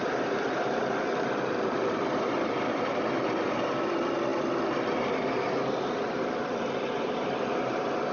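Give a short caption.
Broan/NuTone ceiling exhaust fan running steadily: a motor hum with a steady rush of air.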